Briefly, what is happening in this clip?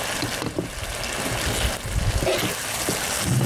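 Steady sizzling hiss of a tomato and onion sauce in a wok, with scattered knocks and scrapes of a nylon slotted turner as the sauce is scooped out. The hiss breaks off briefly a few times.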